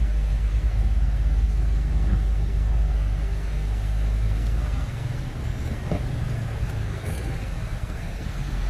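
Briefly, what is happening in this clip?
Toyota FJ Cruiser's V6 engine running at low speed.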